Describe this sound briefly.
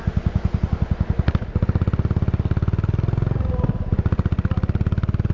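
Yamaha SR400's single-cylinder four-stroke engine through a Goods Tapered Cone slip-on muffler, its exhaust beating out evenly spaced firing pulses at low revs.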